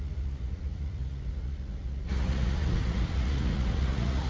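Road traffic on a wet street: a steady low rumble of vehicles. About two seconds in, a sudden hiss sets in and holds.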